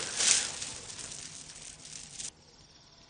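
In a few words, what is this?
bead curtain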